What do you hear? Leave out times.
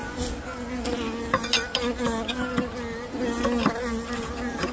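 Korean native honeybees (Asian honeybees) buzzing in flight around the hive, a faint steady hum.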